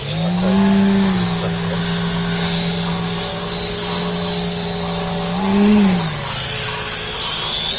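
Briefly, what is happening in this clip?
Radio-controlled Pitts Model 12 biplane flying overhead, its motor and propeller droning steadily. The pitch rises and falls several times.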